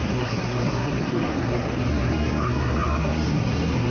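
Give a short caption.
Steady rushing background noise of a commercial kitchen, with a constant low hum underneath from running fans and equipment.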